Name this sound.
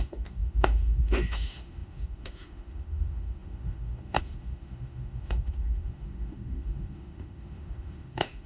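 fingernail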